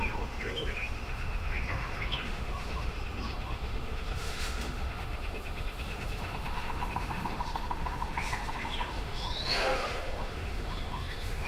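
Wild birds calling: scattered chirps, a long rapid trill through the first half and a lower pulsing trill later, and a sharp, falling squawk about nine and a half seconds in, over a low steady rumble.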